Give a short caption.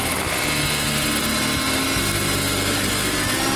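Radio-controlled scale SA 319B Alouette III model helicopter flying low overhead, its motor and rotor running steadily.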